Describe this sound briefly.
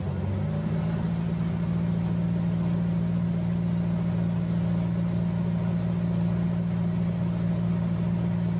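Boat engine running steadily under way.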